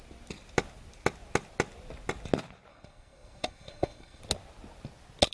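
Paintball markers firing single shots at an uneven pace, about fifteen sharp pops, with a quick run of three near the end.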